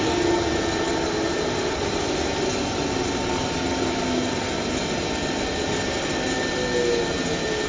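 Singapore MRT train running, heard from inside the carriage: a steady rumble from the wheels and track with a steady electric whine over it, one tone falling in pitch near the end.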